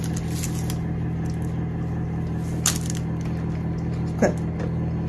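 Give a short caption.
Steady low hum in the room, with a few sharp crackles as gloved hands handle pieces of flaky, crisp unleavened bread on parchment paper.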